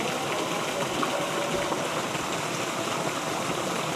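Steady rush of running water, an even hiss like a stream or small waterfall.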